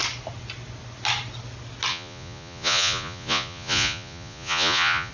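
Plastic food packaging crinkling and snapping as a wrapped food container is unwrapped and its lid peeled off: about seven or eight short, sharp crackles at irregular intervals.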